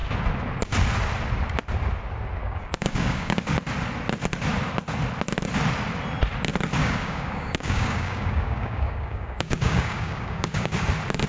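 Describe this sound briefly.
Daytime fireworks display: a continuous rapid barrage of aerial shell bursts and cracks.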